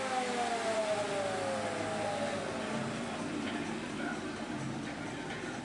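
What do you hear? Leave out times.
Fire engine sirens.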